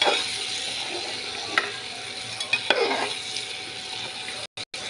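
Bitter gourd pieces frying in oil in a metal pan, sizzling steadily, as a spatula stirs and scrapes through them with three strong strokes. The sound drops out twice very briefly near the end.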